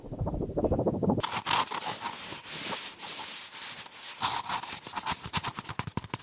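ASMR trigger sounds. First comes a muffled, low rubbing. Then, about a second in, it changes to rapid, crisp scratching and tapping on a hard, round object, several quick strikes a second.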